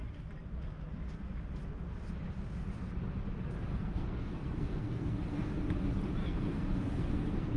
Gleisdreieck, Köln - rail triangle, field ambience
Köln, Gleisdreieck, rail triangle, field ambience, sound of tennis and soccer trainings, trains passing-by
(Sony PCM D50, Primo EM172)